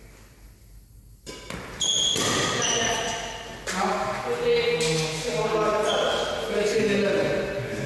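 Badminton play in a large hall: sharp racket hits and high squeaks of shoes on the court floor about one and a half seconds in, followed by players talking, their voices echoing in the hall.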